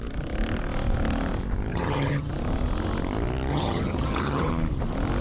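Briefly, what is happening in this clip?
Dirt bike engine working hard up a sandy track, its pitch rising and falling several times as the throttle is opened and eased, over a constant low rumble and wind noise on the bike-mounted microphone.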